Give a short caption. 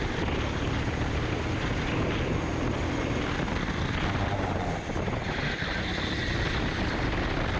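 Racing go-kart engine running hard, heard from on board the kart, its pitch rising and falling with the throttle through the corners and straights.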